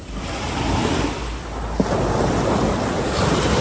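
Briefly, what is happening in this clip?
Sea surf washing onto the beach in a steady rush, with wind buffeting the microphone.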